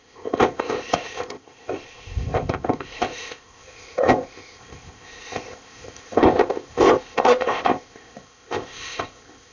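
Plastic rear light unit of a Ford Fusion being worked loose by hand: a series of short creaks, knocks and rubbing scrapes of plastic against the car body. The unit is stiff from dirt and grime in its mounting.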